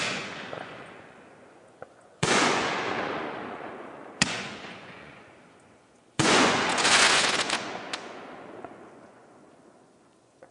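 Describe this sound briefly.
Canister firework shells fired one after another from a mortar tube: a sharp launch thump.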